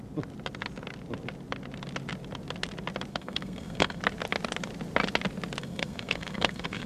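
Wood fire crackling and popping: a dense, irregular patter of sharp snaps over a low hiss, with a few louder pops.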